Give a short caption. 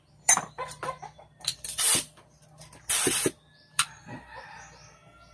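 Short bursts of compressed air hissing from a hand-held air nozzle fed by a homemade compressor built from a refrigerator compressor.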